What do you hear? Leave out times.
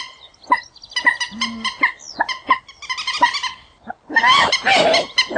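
Common moorhen fighting call: short clucking notes repeated in rapid series, in bouts separated by brief gaps, with scattered single notes between them.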